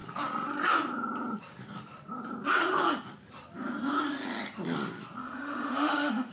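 A pit bull and a Jack Russell terrier play-fighting, growling almost continuously in low, rising-and-falling rumbles. Two sharp barks break through, about a second in and just before three seconds.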